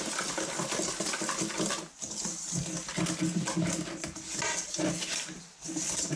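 Wire whisk beating a thick, stiff pancake batter of flour and plant milk in a stainless steel bowl, with a quick run of wet scraping and clicks as the wires knock the metal. One sharper clink comes a bit over halfway through. The batter is still too thick and needs more milk.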